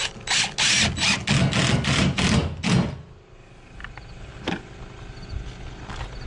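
Cordless DeWalt driver driving a screw through a corrugated steel roof panel, in a run of short bursts over about three seconds. A couple of light knocks follow.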